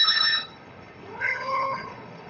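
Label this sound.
telephone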